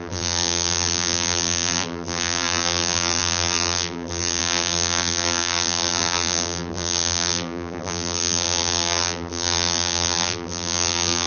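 Iwata Eclipse gravity-feed airbrush spraying a base coat of paint: a steady hiss of air and paint, broken by about seven short pauses each time the trigger is let off.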